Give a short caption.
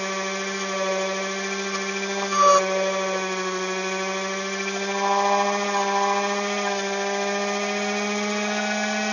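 Air-core motor generator running with a steady pitched whine that slowly rises.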